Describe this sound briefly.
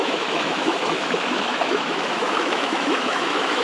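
Small rocky creek rushing and splashing over a riffle of stones, a steady, even sound of running water.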